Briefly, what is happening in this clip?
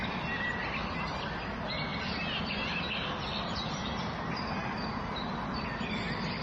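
Several birds chirping and calling in short, overlapping notes and trills over a steady background hiss of forest ambience.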